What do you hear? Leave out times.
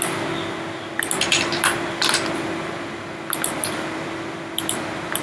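About a dozen faint, irregular clicks from a computer mouse and keyboard, with a faint steady hum underneath.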